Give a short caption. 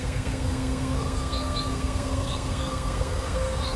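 An insect buzzing close by, its hum steady with a slow waver in pitch, over a low wind rumble on the microphone.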